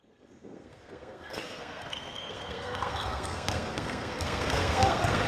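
Several basketballs bouncing on a court amid the chatter of many voices, fading in from silence and growing steadily louder.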